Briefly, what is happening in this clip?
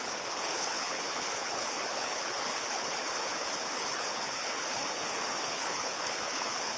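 Steady rushing of a stream flowing over stones.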